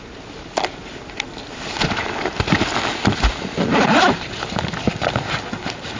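Two sharp plastic clicks, like a small hard plastic box being snapped shut, then rustling, clicking and zipper sounds as the box is pushed into a fabric backpack pocket.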